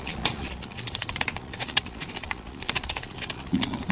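Fingertips with long acrylic nails patting essence into the skin of the face: light, quick, irregular taps and clicks, several a second.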